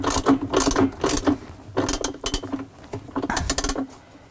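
Socket ratchet wrench clicking in irregular runs as it tightens the washer's agitator bolt, stopping about four seconds in.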